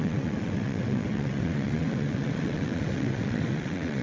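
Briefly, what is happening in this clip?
Ocean surf breaking and washing up a sandy beach: a continuous rushing roar.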